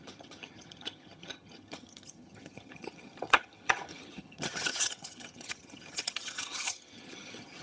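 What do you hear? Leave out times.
Close-miked eating sounds: a man chewing a mouthful with rice.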